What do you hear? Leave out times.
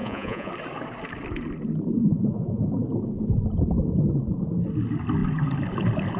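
Underwater sound of scuba diving: regulator exhaust bubbles gurgling over a steady rush of water noise, heard underwater.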